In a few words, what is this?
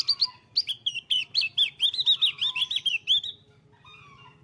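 white-eye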